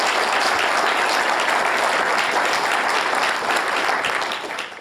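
Lecture audience applauding, steady and dense, tapering off near the end.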